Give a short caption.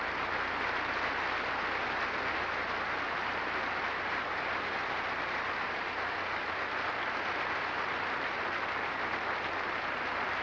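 Large theatre audience applauding: dense, steady clapping that carries on without a break.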